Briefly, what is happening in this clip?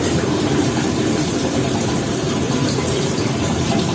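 A steady, low rushing noise.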